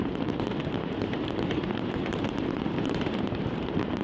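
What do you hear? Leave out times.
A fireworks display: a dense, continuous barrage of bangs and crackling from many shells bursting at once.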